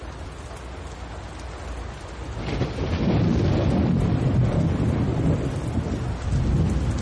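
Rain with a low rolling rumble of thunder that swells about two and a half seconds in and stays loud.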